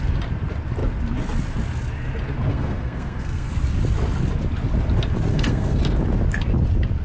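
Wind buffeting the microphone on an open boat at sea: a dense, steady low rumble, with a scattering of light clicks in the second half.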